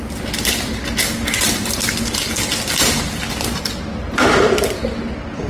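Cellophane wrapping being pulled off a perfume box and crinkled: a run of small crackles and clicks, with a sharper crackle about three seconds in and a loud one a little after four seconds.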